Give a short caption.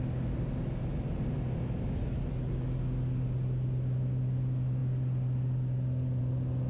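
Engine and propeller of a light high-wing single-engine plane droning at a steady pitch at takeoff power, heard from inside the cabin.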